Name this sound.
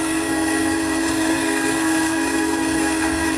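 train whistle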